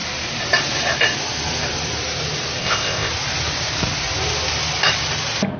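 Chopped vegetable filling sizzling in a steel kadhai while a perforated steel spatula stirs it, with a few sharp clicks of the spatula against the pan. The sizzle cuts off suddenly near the end.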